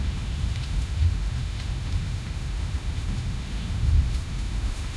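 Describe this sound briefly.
Outdoor nature ambience.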